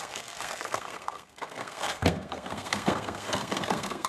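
A plastic bag full of PVC pipe fittings crinkling and rustling as it is handled, with the plastic fittings knocking together. There is one sharper knock about two seconds in.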